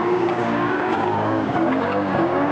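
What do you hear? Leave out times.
Drift car engine revving up and down again and again as the throttle is worked through a slide, over squealing tyres.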